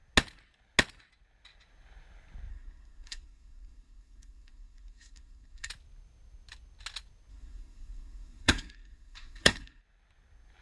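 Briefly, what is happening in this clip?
Gunshots fired one at a time and in quick pairs, about twenty in irregular strings.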